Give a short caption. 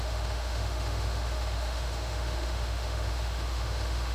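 Kitchen knife slicing through a block of tempeh on a plastic cutting board, with a few sharp taps of the blade on the board, over a steady low background hum.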